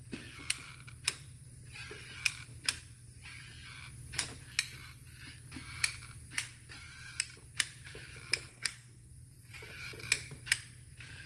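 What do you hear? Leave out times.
Manual caulking gun being squeezed over and over as it pushes construction adhesive out of the tube.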